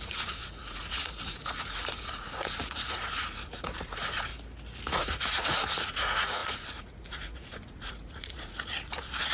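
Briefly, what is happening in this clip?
A stack of thin printed paper pieces rustling and crinkling as hands leaf through and shuffle them, with small flicks and taps of the paper edges. It comes in uneven swells, louder several times, with quieter gaps between.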